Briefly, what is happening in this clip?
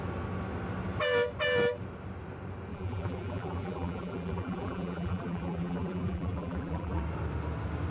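Bus diesel engine running steadily, heard from inside the cabin.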